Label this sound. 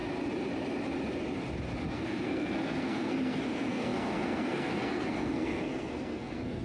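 train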